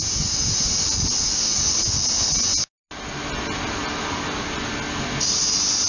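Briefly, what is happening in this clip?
Ultrasonic cleaning tank running.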